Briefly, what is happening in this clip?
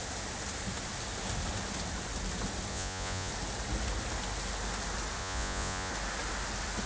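Heavy rain pouring down onto a paved street, a steady dense hiss with scattered sharper ticks of drops.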